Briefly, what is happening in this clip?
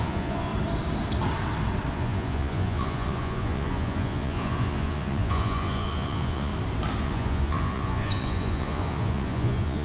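Pickleball paddles hitting hollow plastic balls, in irregular sharp pops from many courts at once, echoing in a large indoor hall over a steady din of players' voices.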